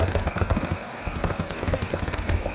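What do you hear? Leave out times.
Typing on a computer keyboard.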